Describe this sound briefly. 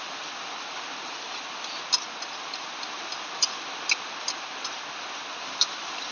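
Metal spatula clinking and scraping against a wok while shredded cabbage and carrot are stir-fried.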